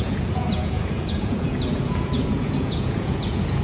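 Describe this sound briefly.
A bird calling over and over.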